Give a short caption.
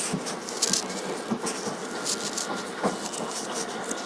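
Running noise of a passenger train coach at speed, heard from an open door: a steady rumble of wheels on the rails with irregular clicks and knocks.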